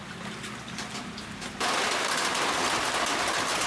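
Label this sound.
dove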